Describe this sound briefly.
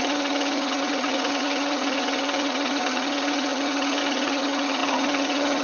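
Film projector running steadily: a constant motor hum and mechanical whir over an even hiss.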